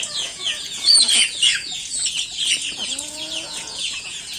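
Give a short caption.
Native chickens clucking and peeping as they feed: a dense, continuous run of high, falling peeps with lower clucks underneath.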